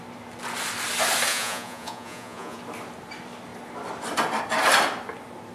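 Cloth rubbing: clay-covered hands being wiped on a towel, in a few separate spells of a second or less, over a faint steady hum.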